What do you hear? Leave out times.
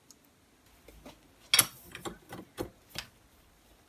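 Metal measuring tools being handled and set down at a lathe: scattered clicks and clinks.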